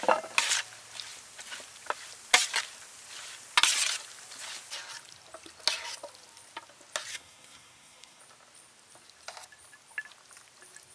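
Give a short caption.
Wet, sticky mixing of dressed chicken feet in a metal tray.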